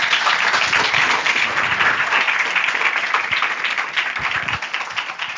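Audience applauding, a dense patter of many hands clapping that thins out near the end into a few scattered claps.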